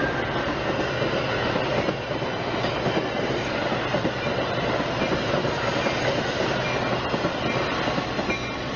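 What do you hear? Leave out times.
A train running past, with a steady rumble and wheels clicking on the rails.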